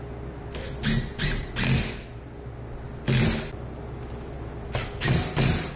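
Makita cordless driver run in short trigger bursts, driving screws through a wooden block into a plywood wall: a group of three quick bursts, a single one, then three more near the end.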